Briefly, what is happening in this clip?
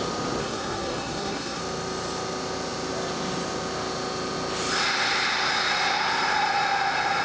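Kintetsu 1026-series electric train standing at the platform, its onboard equipment humming.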